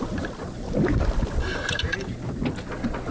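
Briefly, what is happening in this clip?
Wind buffeting the microphone over water lapping and splashing against the side of a small boat.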